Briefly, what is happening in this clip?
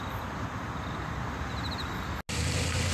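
Outdoor ambience: a steady rushing background with faint insects trilling in short pulses.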